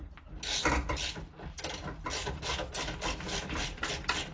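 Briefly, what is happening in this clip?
Socket ratchet turning a 17 mm seat belt anchor bolt.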